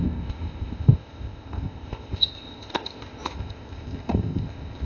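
Doubles tennis point on a hard court: scattered sharp pops of racket strikes and ball bounces, with players' footsteps, over a steady low rumble.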